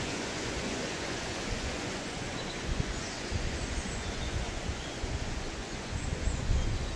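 Steady rushing of a waterfall running hard in winter spate, with irregular low rumbles underneath.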